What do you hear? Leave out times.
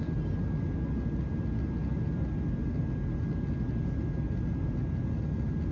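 Boeing 737-800's CFM56-7B jets and airflow heard from inside the passenger cabin: a loud, steady low rumble.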